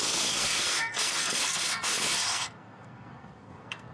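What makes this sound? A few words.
impact wrench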